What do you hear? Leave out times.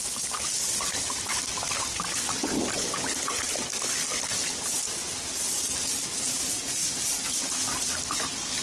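Footsteps swishing and crackling through tall grass, fading as the walker moves away.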